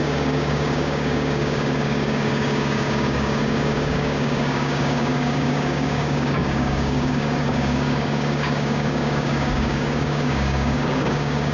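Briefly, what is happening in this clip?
Komatsu compact excavator's diesel engine running steadily while its hydraulics swing and grapple logs, with a few knocks of wood.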